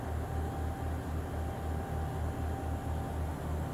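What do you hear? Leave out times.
Class 158 diesel multiple unit standing with its underfloor diesel engines idling.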